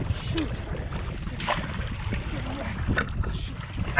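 Wind rumbling on the microphone over water splashing beside a kayak, as a hooked king salmon thrashes at the surface next to a landing net. A few short, sharp splashes or knocks stand out, with a cluster near the end.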